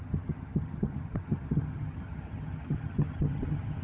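Distant aerial fireworks shells bursting: a run of dull booms, two or three a second at uneven spacing, the strongest about a second in and again near the end.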